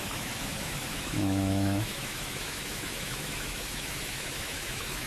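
Steady rushing water of a river and waterfall, a loud even hiss. About one and a half seconds in, a short steady hum lasts about half a second.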